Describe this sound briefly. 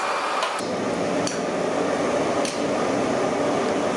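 Steady kitchen noise with a few light metal clicks and clinks as a whole chicken on an iron skewer is handled and lowered into a tandoor.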